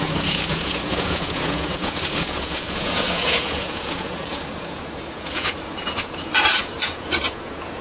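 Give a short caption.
Cucumber-and-batter pancake sizzling in oil on a hot tawa griddle, turned and scraped with a steel spatula.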